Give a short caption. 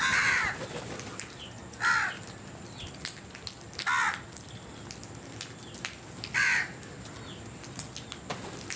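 House crows cawing.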